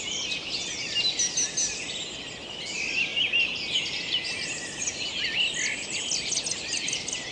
Beaufort, France - Birds waking up during summer time
They began 4:38 AM ! I'm sleeping outside, a great night just left alone on the green grass. And... ok, it's summer time and they began early ! Smashed, I just have a few forces to push on... and let the recorder work. It's a beautiful morning with blackbirds.
8 June 2017, 04:50